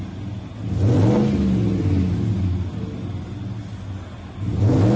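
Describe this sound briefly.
2020 GMC Sierra's 5.3-litre V8 blipped repeatedly through a cat-back dual exhaust with a Magnaflow muffler and side-exit tips: about six short revs, each rising and falling back to a steady idle. The exhaust note is a growl.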